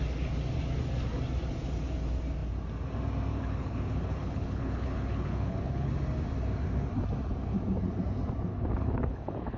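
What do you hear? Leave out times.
Steady low engine rumble heard from inside a moving vehicle, with voices in the background.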